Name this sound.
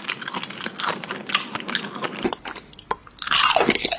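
chewing chips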